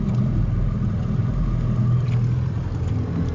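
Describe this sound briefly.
A boat's motor idling with a steady low hum.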